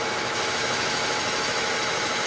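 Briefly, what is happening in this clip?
Injection pump test stand running a Bosch VE rotary diesel injection pump with 7x.011 sac injectors spraying into the stand's measuring cylinders: a steady mechanical whirr with a hiss of fuel spray.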